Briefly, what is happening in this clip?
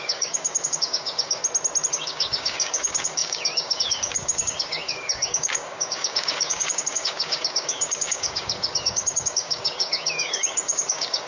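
Insect chorus.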